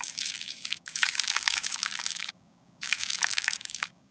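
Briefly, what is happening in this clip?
A sharp click.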